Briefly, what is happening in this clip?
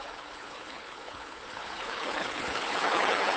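Running, splashing water of a swimming pool's water features: arching deck jets falling into the pool and a spa spilling over.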